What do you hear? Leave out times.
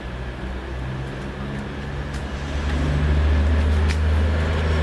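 CrossCountry Voyager diesel multiple unit drawing into the platform.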